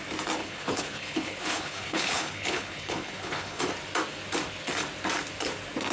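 A kitchen utensil knocking repeatedly and evenly, about two to three sharp knocks a second, over a steady low hum.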